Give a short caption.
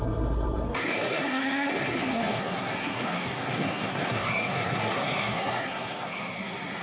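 Vehicle engine in several short clips spliced together with abrupt cuts.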